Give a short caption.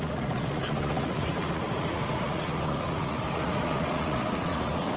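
John Deere combine harvester running: a loud, steady drone of engine and machinery, with a few steady whining tones held through it.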